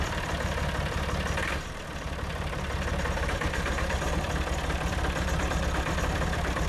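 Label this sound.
tractor engine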